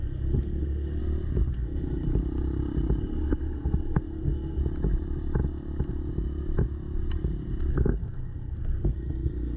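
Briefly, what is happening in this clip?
Dirt bike engine running under way on a rough dirt trail, its pitch rising and falling as the throttle opens and eases off. Sharp knocks and clatter from the bike jolting over the bumpy ground come through, a few of them louder.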